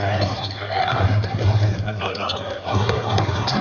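A basketball bouncing on a hardwood court during play, with voices on the court.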